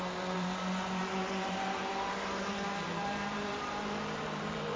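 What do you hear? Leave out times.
VW Rabbit race car engine heard on board, running hard. Its pitch climbs slowly and drops several times as the car shifts and slows for corners, over road and wind noise.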